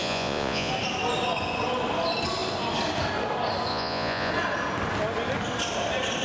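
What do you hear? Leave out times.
Indoor basketball game on a hardwood court: the ball bouncing and players' voices calling out, echoing in the large gym.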